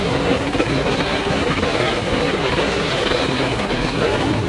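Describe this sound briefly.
Airflow rushing over the microphone of a camera carried on a paraglider in flight: a steady wind rush.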